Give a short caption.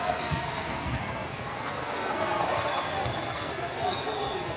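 Volleyballs being hit and bounced, sharp thuds here and there, under steady crowd chatter echoing in a large hall, with short high chirps scattered through.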